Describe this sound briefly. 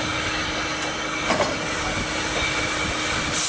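Steam locomotive No. 15 'Earl David' working at a station platform.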